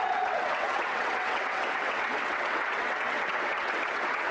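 Crowd applauding: steady, dense clapping.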